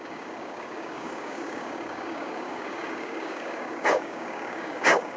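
Steady road and wind noise of a bicycle rolling along asphalt, with two short sharp puffs of breath about three and a half and four and a half seconds in, blowing insects away.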